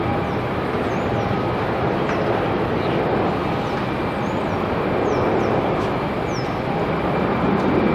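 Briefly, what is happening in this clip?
Boeing 737-800's CFM56 turbofan engines on takeoff.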